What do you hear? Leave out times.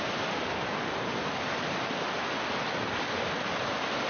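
Small ocean waves breaking and washing up a sandy beach.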